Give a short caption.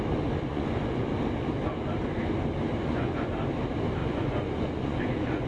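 Yokohama Municipal Subway 2000-series chopper-control train running, heard from inside the car.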